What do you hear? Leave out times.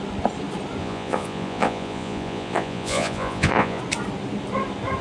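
Kitchen knife chopping garlic cloves on a plastic cutting board, mincing them fine.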